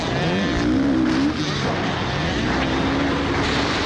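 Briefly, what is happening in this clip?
Dirt bike engine revving hard as it is ridden.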